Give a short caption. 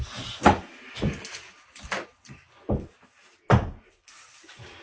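A run of irregular thumps and knocks with rustling between them.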